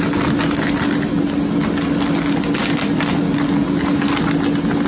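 Clear plastic food bag crinkling and crackling in short irregular bursts as it is handled, over a steady low hum.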